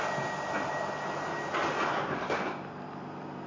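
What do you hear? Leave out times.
Stockholm Metro C6 train running inside the car as it slows into a station.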